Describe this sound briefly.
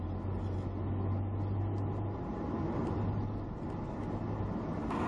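Car interior ride noise.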